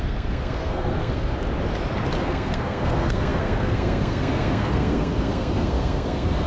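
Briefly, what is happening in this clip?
Surf breaking and washing over the rocks, mixed with wind buffeting the microphone.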